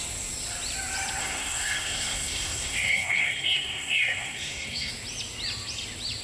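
Birds chirping in quick series of short, arching calls, loudest about three to four seconds in, over a steady high-pitched insect drone.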